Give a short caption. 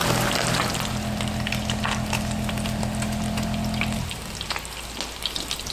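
Corn-tortilla tacos deep-frying in hot oil in a cast-iron skillet.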